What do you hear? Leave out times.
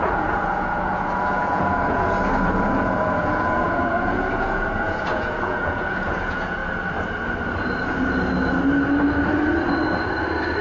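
Tobu 50050-series electric train running, heard from inside the car.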